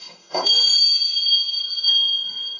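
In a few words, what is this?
cooking pot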